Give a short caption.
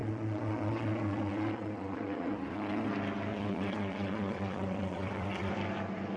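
Small light helicopter flying low overhead: a steady engine drone with a rapid rotor chop.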